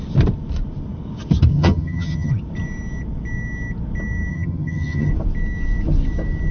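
A few sharp clicks, then about two seconds in a car's reverse-gear warning beep starts: a high beep repeating about one and a half times a second. Under it runs the low hum of the car's engine, heard inside the cabin.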